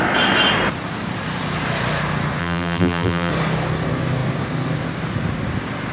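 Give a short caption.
Street traffic: motorcycles and trucks passing with engines running, swelling and fading as each goes by.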